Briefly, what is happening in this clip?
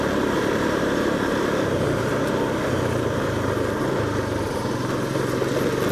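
A vehicle engine runs steadily on the move, its pitch drifting gently up and down, under a constant haze of road and wind noise.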